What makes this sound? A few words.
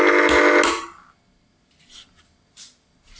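ice cream maker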